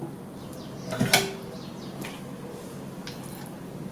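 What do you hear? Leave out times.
A metal ladle clinking against the dishes while broth and meat are ladled over couscous on an earthenware platter, with faint dripping between.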